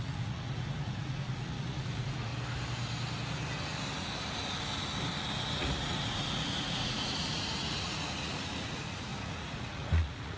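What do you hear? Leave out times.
Parked trucks idling.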